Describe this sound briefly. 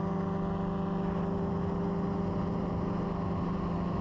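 Light aircraft engine droning steadily in flight, heard from on board.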